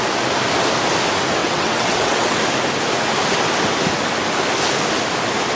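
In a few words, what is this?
noise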